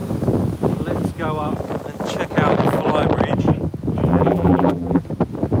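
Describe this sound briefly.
Strong gusting wind buffeting the phone's microphone, a loud, uneven rumble that rises and falls with each gust and drowns out a man's voice.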